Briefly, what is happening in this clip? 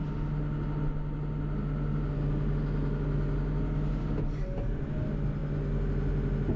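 Diesel engine of a CAT backhoe loader running steadily under hydraulic load while the backhoe boom and bucket are worked, heard from inside the cab.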